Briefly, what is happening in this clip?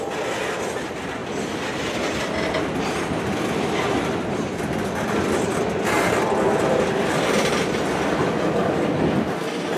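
Freight cars rolling slowly past with wheel clatter.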